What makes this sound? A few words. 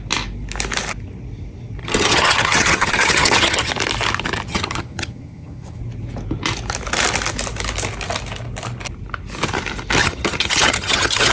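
plastic bag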